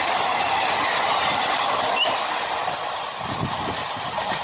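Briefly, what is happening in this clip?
Locomotive horn sounding as a train approaches.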